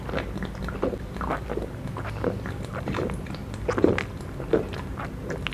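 A man gulping a malt drink straight from a glass bottle, swallowing in a steady run of about two gulps a second.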